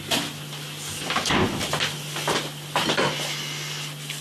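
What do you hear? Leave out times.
A series of sharp knocks and clatters from things being handled, about seven in all.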